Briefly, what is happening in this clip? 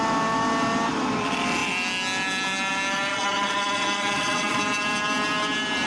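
Goped's modified two-stroke engine (a stroked, high-compression CY47) running hard under way.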